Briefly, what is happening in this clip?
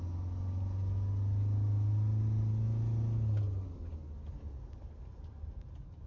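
Motorhome engine pulling under load, a steady hum that rises slightly in pitch.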